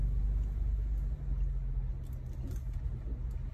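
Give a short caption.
Jeep Wrangler Rubicon driving slowly on a rough dirt trail, its engine a steady low drone heard from inside the vehicle.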